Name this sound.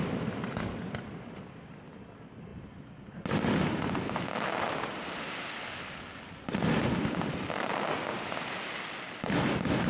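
fireworks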